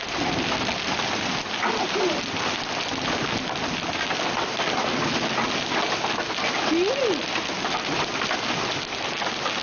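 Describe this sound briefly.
Hail and heavy rain coming down together: a steady, dense hiss peppered with many small, sharp ticks of hailstones striking.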